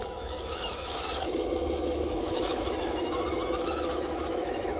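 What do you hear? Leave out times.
Radio-controlled 6x6 scale truck's motor and drivetrain running as it drives through shallow muddy water, with a steady drone under a whine that wavers up and down with the throttle.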